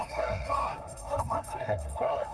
Belvedere Rd, South Bank, London, UK - Extinction Rebellion: Climate justice, Power to the People chant
Crowds chants 'Climate Justice' 'Power to the people' while arrests of the demonstrators sitting down to block the bridge take place. People are cheered and clapped as they are taken to the nearby police vans.